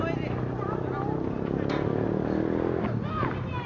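Short voice calls from people on an open field, over a low steady engine-like drone that swells around the middle and fades near the end.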